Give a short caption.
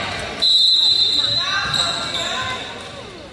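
Basketball game sounds on a gym court: voices calling out, sneakers squeaking and a ball bouncing.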